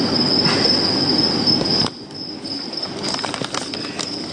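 Plastic bags and crumpled newspaper rustling and crinkling as hands rummage through a shipping box. The rustle stops abruptly with a sharp crack about two seconds in, then returns as scattered crackles. A steady high-pitched whine runs underneath.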